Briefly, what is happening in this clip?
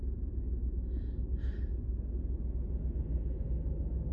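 Steady low rumble inside a car's cabin while it idles in stop-and-go traffic at a red light.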